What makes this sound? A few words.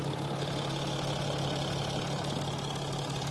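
diesel engine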